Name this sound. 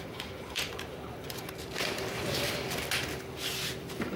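handling noise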